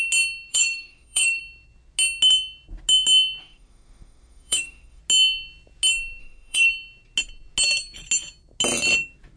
Sound effects > Objects / House appliances
Metal spoon hitting ceramic mug